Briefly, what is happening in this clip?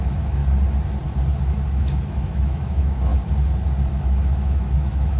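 Steady low hum under a faint, fine crackle from the oyster-sauce braise of tofu and fish simmering in a wok.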